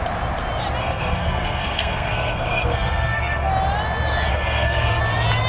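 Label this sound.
softball bat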